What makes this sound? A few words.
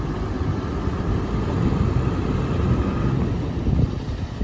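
bus engine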